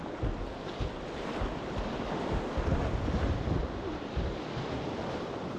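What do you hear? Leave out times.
Whitewater rapids rushing and splashing around a kayak's bow, with wind buffeting the microphone in uneven low gusts.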